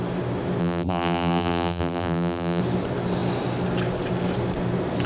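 Raw chicken skin being peeled off the carcass by hand: soft, wet squishing and tearing. A steady low hum runs underneath, and a brief low sound drops in pitch about a second in.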